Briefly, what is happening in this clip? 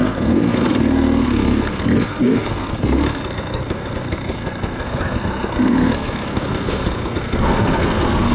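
Dirt bike engine revving up and down over and over as the rider works the throttle along a rocky, rooty trail.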